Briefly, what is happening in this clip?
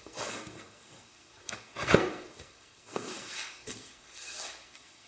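Wooden bench parts being dry-fitted by hand: stringers with sliding-dovetail ends set and slid into the shaped leg pieces, giving a string of separate wooden knocks and rubs.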